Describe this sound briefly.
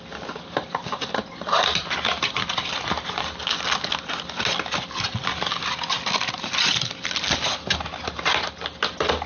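A cardboard trading-card blaster box being opened by hand and its foil-wrapped card packs handled.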